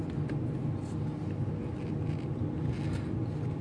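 A small screwdriver and a metal hard-drive caddy clicking faintly a few times as the caddy screws are worked, over a steady low background hum.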